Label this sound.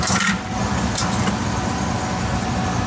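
wooden pieces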